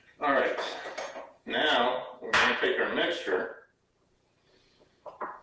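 A man's indistinct voice, then a few quick clinks of kitchen utensils against dishware near the end.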